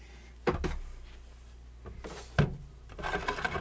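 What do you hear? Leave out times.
Handling noises as a round turntable is set down inside an airbrush spray booth: a knock.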